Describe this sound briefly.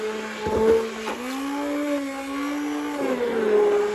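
Sunbeam immersion blender running in a bowl of hot water and soft soap chunks.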